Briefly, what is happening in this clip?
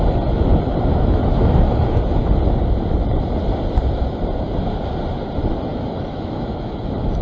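Strong wind buffeting the microphone over surf breaking and washing across the rock ledge, swelling and easing in waves.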